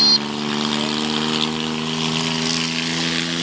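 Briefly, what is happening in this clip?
John Deere 5050D tractor's three-cylinder diesel engine running hard with a steady, loud drone.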